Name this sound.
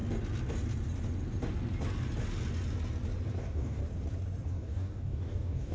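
train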